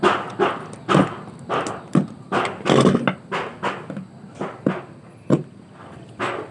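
Repeated sharp clicks and knocks, about two a second and uneven, from small hand tools worked against the metal end fitting of a stainless bidet flexible hose, with one louder scraping knock about three seconds in.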